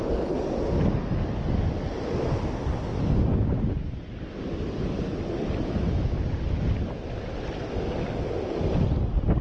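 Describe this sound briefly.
Ocean surf breaking and washing through the shallows in repeated surges, with strong wind buffeting the microphone.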